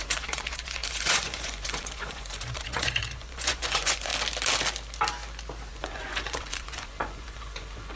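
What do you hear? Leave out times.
Plastic meal-kit ingredient packets crinkling and rustling as they are handled. The sound comes as an irregular run of sharp crackles and clicks.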